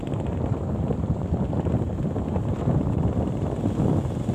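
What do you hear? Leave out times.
Motorcycle engine running at road speed, mixed with wind rushing over the microphone of the moving bike.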